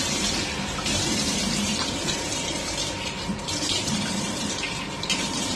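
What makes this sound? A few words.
water tap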